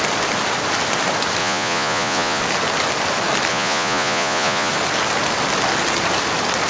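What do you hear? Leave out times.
Heavy rain falling steadily: a dense, even hiss of rain on surfaces, with scattered individual drop taps.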